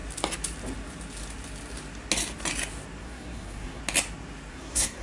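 Spoon scraping and clinking against enamel pots and bowls as batter is scooped out, with a handful of sharp clinks and knocks spread through the stretch.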